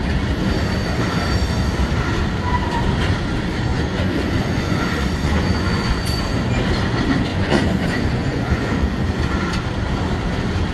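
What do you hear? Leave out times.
Freight train cars rolling past at close range in a steady loud rumble, with high-pitched wheel squeals that come and go several times and scattered clacks from the wheels.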